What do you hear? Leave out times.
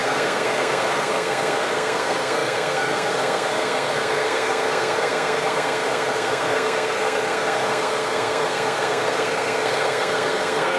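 CamVac CGV336-4 twin-motor dust extractor starting up: a rising whine as it spins up.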